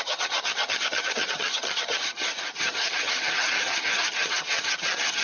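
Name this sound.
brush scrubbing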